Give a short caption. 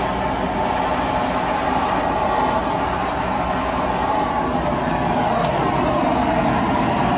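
Handheld blowtorch flame burning with a steady hiss, played over oil paint on canvas.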